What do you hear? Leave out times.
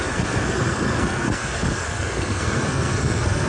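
Busy city street traffic.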